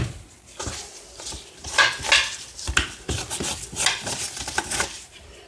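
Kitchen utensils knocking and clicking: a string of sharp, irregular strikes, one right at the start and the loudest about two seconds in.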